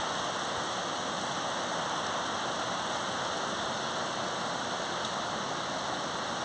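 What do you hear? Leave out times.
Heavy rain of big, fat drops falling steadily on trees and tiled rooftops.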